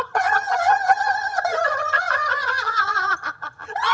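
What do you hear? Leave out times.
A person's long, high-pitched wavering squeal in laughter, slowly falling in pitch.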